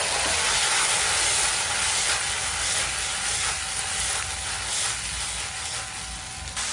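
Onions sizzling as they fry in oil in a pot, a steady hiss that eases a little toward the end.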